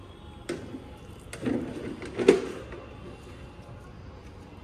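A few dull knocks and handling sounds, the loudest a sharp knock about two and a half seconds in.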